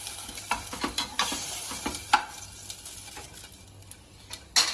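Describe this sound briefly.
Onion-and-spice masala frying in oil in a pressure cooker.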